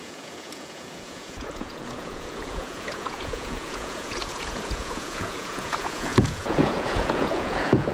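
River water rushing and splashing around a kayak as it moves into faster water, growing louder from about one and a half seconds in, with scattered splashes and knocks against the boat; wind buffets the microphone.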